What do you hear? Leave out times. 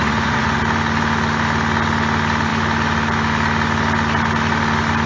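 Diesel engine of a small circular sawmill running steadily at a constant speed.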